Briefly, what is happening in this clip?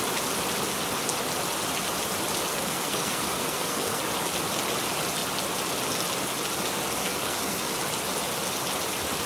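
Steady rainfall: an even hiss that never breaks, with a few faint drop ticks.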